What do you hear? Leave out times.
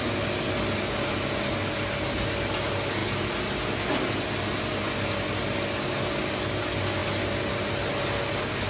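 Industrial shredder running steadily, its motor humming under a continuous grinding noise as the toothed cutting shaft chews into a large white block in the hopper.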